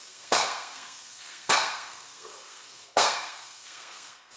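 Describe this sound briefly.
Paint spray gun hissing steadily while coating a steel beam.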